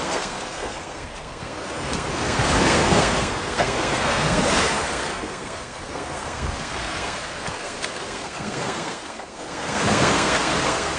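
Small waves washing onto a sandy beach, a steady hiss of surf that swells louder twice, about two and a half seconds in and again near the end.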